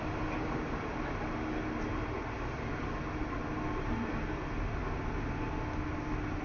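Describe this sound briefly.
Seibu 2000 series electric train running at a steady pace, heard from inside the car: a loud, continuous rumble of wheels on rail with a steady hum from the motors and gears.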